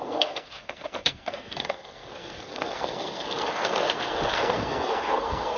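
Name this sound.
skateboard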